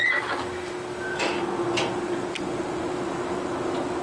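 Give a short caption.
Elevator car doors sliding shut on an antique Dominion traction elevator.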